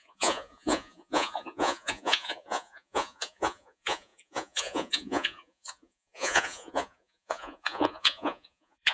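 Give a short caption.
Close-miked eating.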